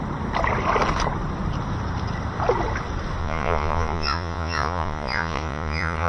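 A bird gives short calls that fall in pitch, a few at first and then a quicker run in the second half. Under them runs a steady low rush of water moving around the swamp.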